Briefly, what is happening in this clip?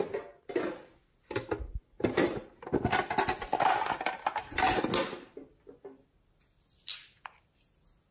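Plastic piping bag crinkling and slime crackling as the slime is squeezed out by hand, in two bouts of dense crackles.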